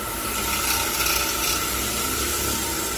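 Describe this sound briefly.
Homemade automatic bicycle gear shifter spinning fast: its shaft, roller bearings and spring assembly whirring and rattling with a steady whine and a few sharp clicks.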